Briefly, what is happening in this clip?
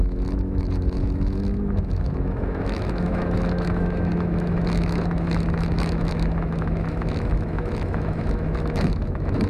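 Mazda MX-5's four-cylinder engine heard from inside the cabin as it is driven on snow, its revs climbing and dropping several times.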